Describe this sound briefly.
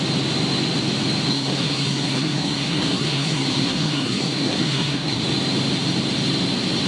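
Helicopter cabin noise heard from inside the cabin in steady cruise flight: a constant loud drone of rotor and turbine with a low hum and a high whine, holding steady throughout.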